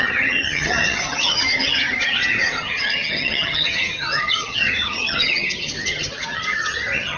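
Several white-rumped shamas (murai batu) singing at once: a dense, unbroken overlap of rapid chirps, whistles and trills.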